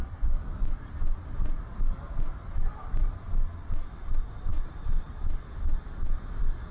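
A runner's footfalls jolting a body-worn camera: a steady low thud a little over twice a second, in time with the strides.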